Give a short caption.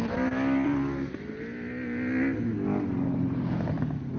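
Sidecar motocross outfits racing on a dirt track, their engines revving up and falling away in pitch as they accelerate out of corners and change gear.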